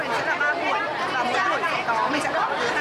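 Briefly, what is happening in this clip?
A woman talking, with crowd chatter behind her.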